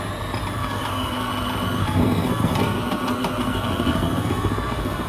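Electric hand mixer running at a steady speed, its beaters creaming butter in a glass bowl, with a constant motor whine; it is switched off abruptly near the end.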